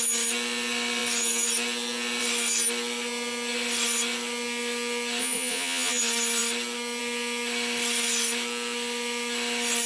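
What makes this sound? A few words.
bench grinder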